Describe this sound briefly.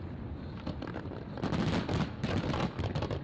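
Aerial fireworks display with many shells bursting at once: a continuous barrage of rapid, overlapping bangs and crackles.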